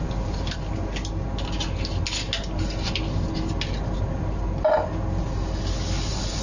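Butter melting and sizzling in a hot nonstick frying pan while a wooden spatula stirs and scrapes it. Before that come scattered light ticks and one sharp knock about five seconds in, after which the sizzle builds.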